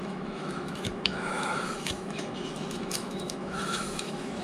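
Carving knife slicing small chips from a wooden carving blank: a few short soft scraping cuts and small sharp clicks as chips break away, over a steady low hum.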